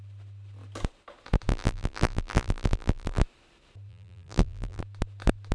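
Steady 100 Hz test tone through an off-brand USB-C to XLR cable, broken up about half a second in by a rapid string of sharp pops and crackles as the XLR is hot-plugged with phantom power live. The tone drops out for a few seconds, comes back, and more crackling follows near the end.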